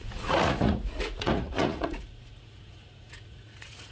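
Cardboard box being opened and handled: several sliding, scraping rustles in the first two seconds, then quieter with a couple of faint clicks as the long black mounting rails are lifted out.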